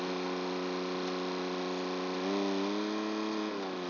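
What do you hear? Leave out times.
Ford 4000 tractor engine running at a steady idle.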